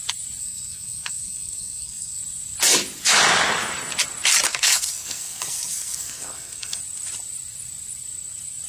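A Canada goose swooping in low past the microphone and crashing down into tall grass close by. About two and a half seconds in there is a short rush, then a longer whooshing, rustling crash with several sharp snaps over the next second or so. A steady high whine and wind rumble run underneath.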